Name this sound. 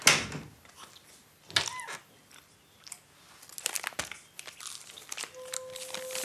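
chicken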